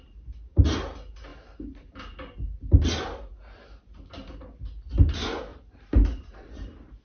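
Pull-ups on a freestanding pull-up tower: a hard, breathy exhale with each rep, each with a low thud or knock from the tower, about every two seconds.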